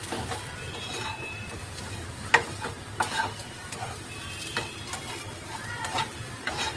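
A spatula scraping and tapping in a non-stick frying pan as chopped capsicum, onion and shredded chicken are sautéed over a low flame, with a faint sizzle underneath. The strokes come at irregular intervals, the sharpest about two and a half seconds in.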